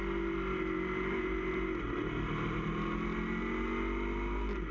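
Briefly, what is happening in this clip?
2016 Aprilia Tuono V4 1100 Factory's V4 engine at track speed through a baffled Austin Racing GP1R exhaust can, its note climbing and dropping sharply again and again as the rider works the throttle and changes gear. Wind rushes over the microphone at times.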